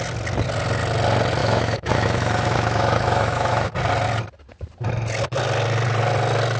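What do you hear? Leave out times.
Scroll saw running with a number 5 blade, cutting an interior cut through stacked wood: a steady motor hum under the rasp of the blade.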